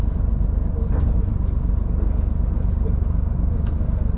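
A fishing boat's engine running with a steady low rumble.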